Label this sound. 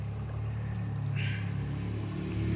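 water splash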